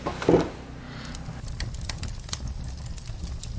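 Wood fire crackling, with sharp irregular pops coming thick and fast, after a brief louder sound near the start.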